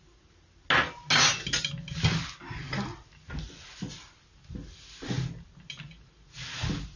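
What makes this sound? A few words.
hand kneading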